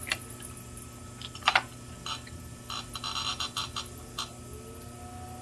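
Potter's wheel motor humming steadily while clay is worked, with scattered light clicks and taps from hands and a tool, the sharpest about one and a half seconds in.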